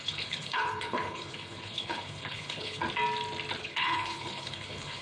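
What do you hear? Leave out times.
Garlic, ginger and green chillies sizzling in hot oil in an aluminium pot. Diced carrots are stirred in with a wooden spoon, which scrapes and knocks against the pot in short clatters.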